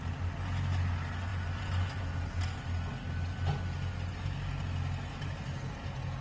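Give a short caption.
Caterpillar excavator's diesel engine running steadily as a low hum while it digs, with a few short bursts of noise from the working arm and bucket now and then.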